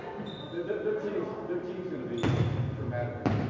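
A volleyball striking twice, about a second apart, each sharp smack echoing around a large gymnasium over the players' distant chatter.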